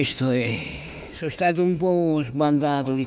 Via Felice Cavallotti, Massa MS, Italia - Filippo
Filippo è siciliano. Sta seduto tutto il giorno su una panca accanto alla bottega di alimentari. Ha lavorato nel circo. Dopo varie peripezie è arrivato a Massa e ha trovato lavoro al mercato di Piazza Mercurio. Si è messo con una donna della borgata. Ora è rimasto solo, gli è morto anche il cane, ma ama la solitudine.